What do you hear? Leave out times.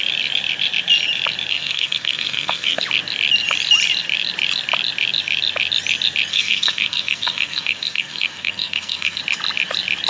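Outdoor ambience: a steady, high, rapidly pulsing chirring chorus.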